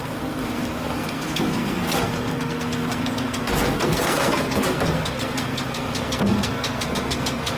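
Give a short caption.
Heil split-body rear-loader garbage truck's engine idling steadily, with clanks and rattles as recyclables and cardboard are tipped by hand from bins into the hopper.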